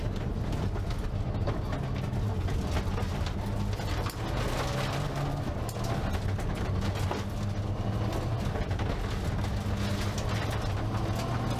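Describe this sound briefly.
Mitsubishi Lancer Evo rally car's turbocharged four-cylinder engine at full throttle, heard from inside the cabin, its pitch rising again and again as it revs up through the gears. Gravel rattles and pings against the underside throughout.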